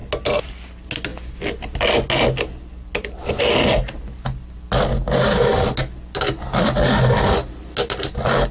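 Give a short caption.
Flat hand file rasping across a hard steel part clamped in a vise, in uneven back-and-forth strokes, some short and a few longer ones.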